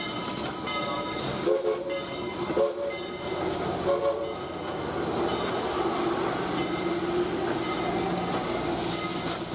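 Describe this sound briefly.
Southern Railway 4501, a 2-8-2 steam locomotive, passing at close range.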